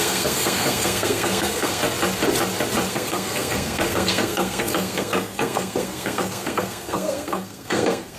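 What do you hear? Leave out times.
Melted sugar and butter sizzling and bubbling in a non-stick pan, the sizzle slowly fading with the gas flame turned off.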